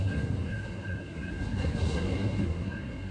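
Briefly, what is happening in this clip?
Double-stack container freight train wagons rolling past close by.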